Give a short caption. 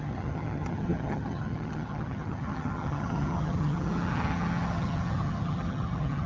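Outdoor city street sound.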